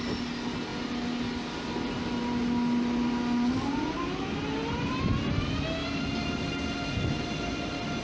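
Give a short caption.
ICE high-speed electric train pulling out, its traction drive whining with a stack of tones over rolling noise.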